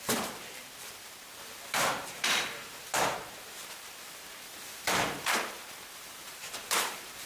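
Rattan sword blows landing on shields and armour in sword-and-shield sparring: seven sharp cracks at an uneven pace, some in quick pairs, each with a short echo off the hard walls.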